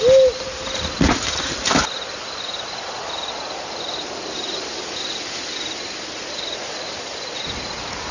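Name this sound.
owl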